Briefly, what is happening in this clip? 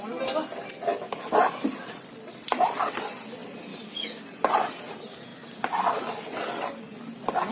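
Perforated metal skimmer ladle stirring and scraping thick muskmelon halwa around a metal kadai, in repeated irregular strokes, while the halwa sizzles and bubbles on the heat.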